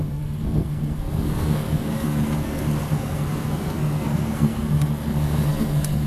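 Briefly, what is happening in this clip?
Small motorboat's engine running steadily under way, a held low hum, with wind and rushing water from the wake over it.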